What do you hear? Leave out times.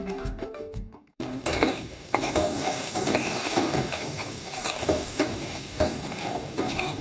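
Butter and flour sizzling in a stainless steel saucepan while a metal spoon stirs and scrapes the pan bottom with frequent clicks, as a roux cooks.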